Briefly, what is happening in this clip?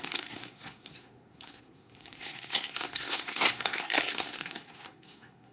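Foil wrappers of Panini Elite Extra Edition baseball card packs being torn open and crinkled.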